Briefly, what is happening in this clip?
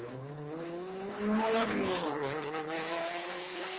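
Two Honda Civic hatchbacks (EK4 and EG4) driving on a mountain road, their four-cylinder engines revving hard, pitch rising and falling through gear changes.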